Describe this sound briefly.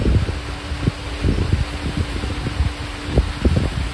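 The last notes of a Langyun 130 cm travel-size guzheng ringing on and slowly fading out after the final pluck. Gusty wind buffets the microphone underneath.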